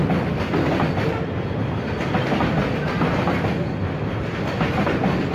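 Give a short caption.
Container freight train rolling past at close range.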